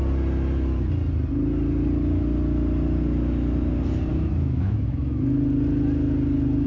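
An off-road vehicle's engine running steadily under way. Its speed drops about half a second in, dips harder around four and a half seconds in, then picks back up to a steady higher note.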